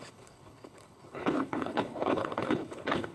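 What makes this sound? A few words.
plastic sheeting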